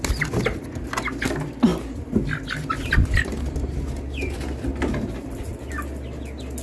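Young chickens, almost eight weeks old, giving scattered soft peeps and clucks, with small taps and rustles among them and a sharper knock about one and a half seconds in.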